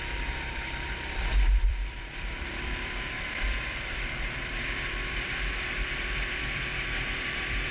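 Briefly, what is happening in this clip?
Onboard sound of a 250 cc four-stroke kart engine under a steady rush of wind noise.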